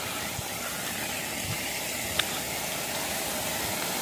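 Water jetting from a leak in a pipe, a steady hiss, with one short click about halfway through.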